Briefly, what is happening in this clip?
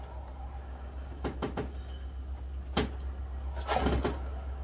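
Canvas and the cardboard board under it being shifted and tilted by hand on a paper-covered table: scattered light knocks and bumps.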